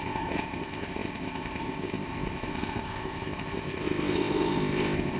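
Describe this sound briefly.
Dirt bike engine running continuously.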